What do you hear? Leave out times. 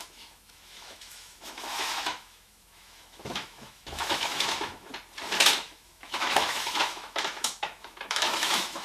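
Rustling and crinkling of plastic-packaged bedding and bags being pulled from a pile and handled, in repeated bursts.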